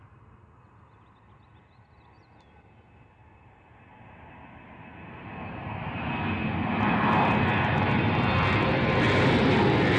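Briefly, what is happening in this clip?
Boeing 737 jet airliner passing low overhead.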